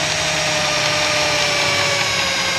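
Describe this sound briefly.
Corded electric drill, clamped in a drill stand, running and boring into a wooden file-handle blank.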